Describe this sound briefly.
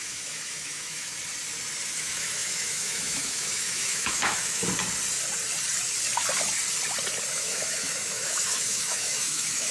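Kitchen tap running in a steady stream into a stainless steel bowl of whole tilapia, water splashing over the fish.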